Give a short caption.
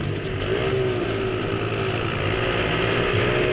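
Mini supermoto pit bike's small single-cylinder four-stroke engine, heard from the rider's helmet, revving up and dropping back again and again as the throttle is opened and closed through the corners.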